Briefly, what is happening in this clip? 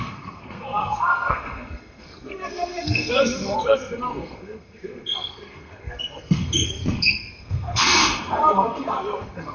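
Futsal players shouting and calling to each other in an echoing sports hall.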